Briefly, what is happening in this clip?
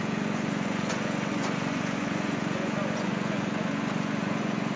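Small engine of a portable water pump running steadily, drawing water out of a flooded excavation through a suction hose.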